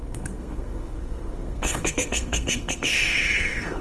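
Typing on a computer keyboard: a quick run of about eight keystrokes starting about two seconds in, followed by a short breathy hiss near the end.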